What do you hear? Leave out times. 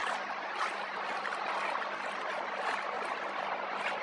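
Clear plastic flow-wrap packs of dried noodles crinkling and clicking as they are picked up and handled, with a few sharp crackles.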